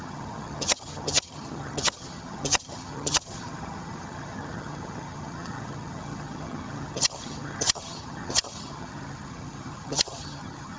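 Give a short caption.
Air Arms S510 .177 sub-12 ft-lb PCP air rifle firing slugs.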